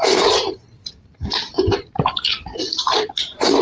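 Close-up wet chewing and lip-smacking of a mouthful of rice and curry eaten by hand, in irregular clicks and smacks. Two louder wet, noisy bursts come about half a second in and just before the end.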